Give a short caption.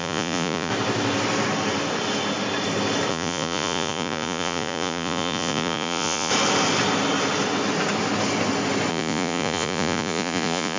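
Fendt tractor's diesel engine working steadily under load while powering a stone crusher, with the grinding noise of stone being crushed on the track.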